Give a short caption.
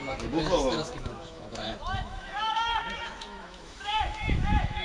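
Distant shouts of players calling out across a football pitch: a few short, pitched calls.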